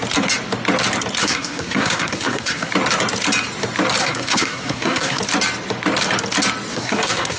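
Automatic blind rivet heading machine running at speed: a rapid, even clatter of heading strokes, several a second, over a steady mechanical hum.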